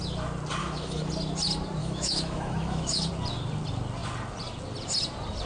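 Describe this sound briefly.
A bird chirping.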